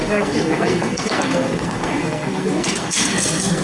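Indistinct voices murmuring in a large, echoing indoor hall, with one sharp snap, like a clap, about three seconds in.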